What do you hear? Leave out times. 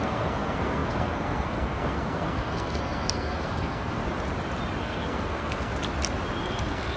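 Steady rushing wind noise, with a few short bird chirps and a brief rapid trill scattered through it.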